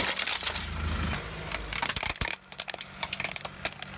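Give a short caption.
Toys and other objects crushed under a slowly rolling car tyre: plastic cracking, crunching and breaking in several separate bursts, with a car engine running low underneath at times.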